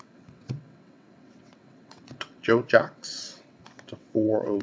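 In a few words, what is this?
card pack wrapper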